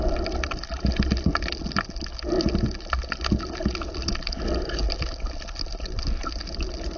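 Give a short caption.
Moving water: a continuous wash with louder swells now and then.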